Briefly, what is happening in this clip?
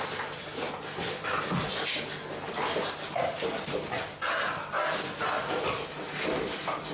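A spitz-type dog whining and giving short yips over and over, in quick irregular bursts.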